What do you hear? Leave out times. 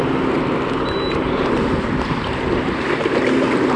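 A fishing kayak's bow-mounted motor running with a steady hum, with water rushing along the hull as the kayak moves.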